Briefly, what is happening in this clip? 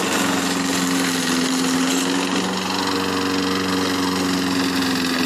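Walk-behind rotary lawn mower's small single-cylinder petrol engine running steadily while the mower is pushed across grass. Its pitch dips briefly a few times.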